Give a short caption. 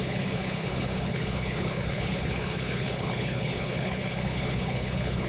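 John Deere 3010 tractor engine running close up.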